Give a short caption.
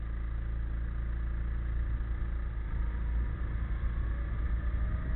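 Go-kart engine running on track, heard from on board the kart.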